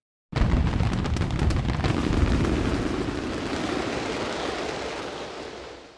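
Aerial fireworks: a sudden boom about half a second in, then dense crackling over a rumble that slowly fades out over about five seconds.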